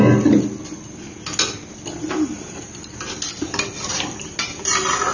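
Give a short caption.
A slotted steel spatula scraping and clinking against a metal kadai as a watery curry gravy is stirred.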